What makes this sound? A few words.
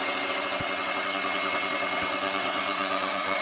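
electric chainsaw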